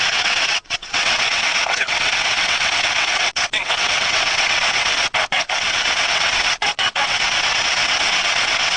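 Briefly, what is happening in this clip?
Steady radio-like static hiss with no low end, cut by brief dropouts several times.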